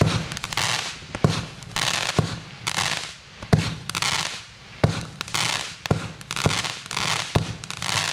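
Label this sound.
fireworks cake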